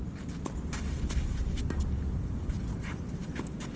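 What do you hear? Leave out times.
Tennis rally.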